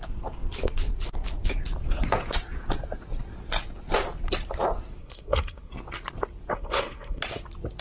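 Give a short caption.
Close-miked chewing and biting of soft cream-filled bread, with many short wet mouth clicks and smacks.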